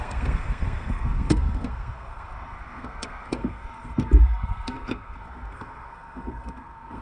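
Sharp metallic clicks and taps from a hex key working at a truck toolbox lid's latch mechanism, with a dull thump about four and a half seconds in, over a steady low rumble.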